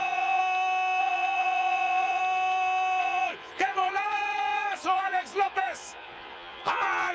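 Spanish-language football commentator's goal cry, one long "gol" held at a steady pitch that breaks off about three seconds in, followed by excited shouted commentary.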